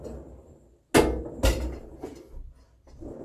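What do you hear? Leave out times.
Cable weight stack and rope attachment of a Marcy home gym clanking during rope tricep extensions.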